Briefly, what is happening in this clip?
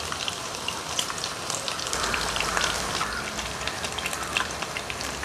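Onion-and-chicken vada fritters deep-frying in a pan of hot oil.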